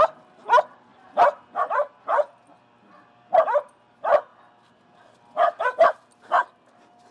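Shetland sheepdogs barking during rough play: about a dozen short, sharp, high barks in quick clusters, with brief pauses between the clusters.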